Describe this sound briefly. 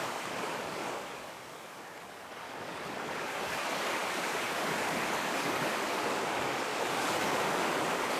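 Atlantic Ocean surf breaking and washing up a beach, a steady rush of water that swells and ebbs in slow surges.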